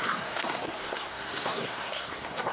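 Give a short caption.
Choppy sea water lapping and splashing against a kayak hull over a steady hiss, with irregular sharp clicks and ticks.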